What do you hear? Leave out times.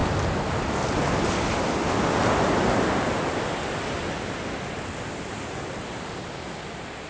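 Surf on a sandy beach.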